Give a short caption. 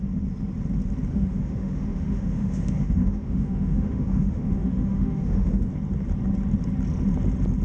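Steady low rumble of wind buffeting a bike-mounted action camera's microphone, with tyre and road noise, as a road bike rides at about 20 to 25 mph in a race bunch.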